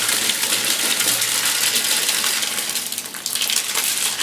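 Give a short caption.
Thick steak and ale ragout pouring and splashing from a tilted kettle into a stainless steel tray, a continuous gushing pour.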